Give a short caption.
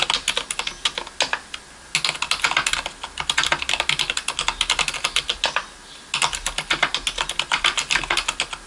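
Typing on a mechanical keyboard fitted with lubed Healios silent linear switches (63.5 g) in an aluminium 60% case with an aluminium plate and GMK keycaps.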